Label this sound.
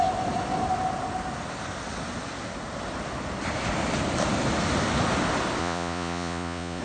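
ocean surf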